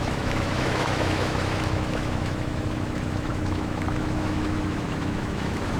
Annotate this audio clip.
Soundscapes > Nature
250814 081232 PH Tingloy island coast atmosphere
Tingloy island coast atmosphere. (take 2) I made this recording in the morning, on the western coast of Tingloy, a small island in Batangas Province, in the Philippines. One can hear gentle waves and wavelets lapping the rocky coast, while fishermen are using small motorboats (outrigger canoes called Bangka) in the distance. At about #4:41, one of these Bangka will pass nearby, while a motorbike passes by gently on the small road in my back. In the background, some cicadas and birds can be heard, as well as some distant voices. Recorded in August 2025 with a Zoom H5studio (built-in XY microphones). Fade in/out applied in Audacity.
ambience, atmosphere, Bangka, birds, boat, boats, cicadas, field-recording, fishermen, fishing, island, morning, motor, motorboat, motorboats, ocean, Philippines, sea, seaside, shore, soundscape, Tingloy, water, wavelets, waves